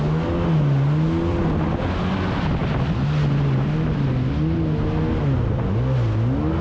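Jet ski engine running under load, its pitch rising and falling over and over as the throttle changes, with rushing wind and water underneath.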